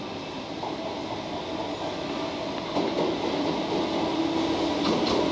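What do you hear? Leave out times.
JR Freight EF210 electric locomotive hauling a container freight train, approaching at low speed.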